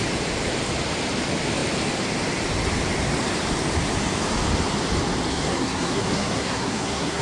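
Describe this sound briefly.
Whitewater rushing through a river rapid: a steady, even roar of moving water.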